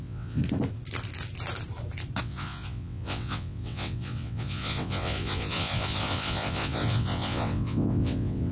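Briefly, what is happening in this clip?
Plastic Buldak spicy-noodle packet crinkling and being torn open by hand.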